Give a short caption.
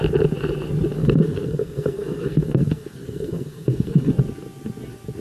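Low rumbling noise with irregular knocks and thumps on an open field microphone.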